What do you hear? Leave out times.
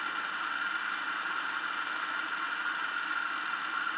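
Car engine and road noise heard inside the cabin while driving, with a steady high whine over it.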